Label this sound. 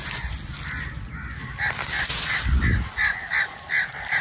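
bird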